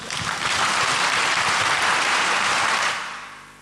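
Audience applauding: a few scattered claps that quickly build into full applause, which then fades away over the last second.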